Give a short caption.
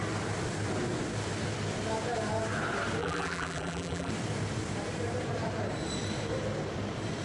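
Steady mechanical rumble and hum of a fish-processing floor, with indistinct voices in the background and a few short knocks.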